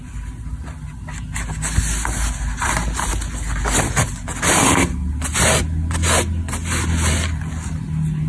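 Cotton fabric rustling and embroidery thread being drawn through the cloth as the hooped fabric is handled and turned over. The loudest rustle comes about five seconds in.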